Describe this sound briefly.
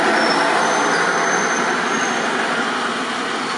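Road traffic passing.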